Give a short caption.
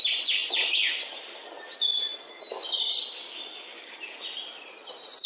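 A songbird singing: high warbling phrases with short pauses.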